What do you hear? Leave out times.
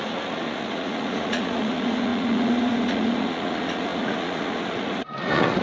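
Heavy diesel earthmoving machinery running steadily: a Cat articulated dump truck and a Cat hydraulic excavator working as dirt is loaded.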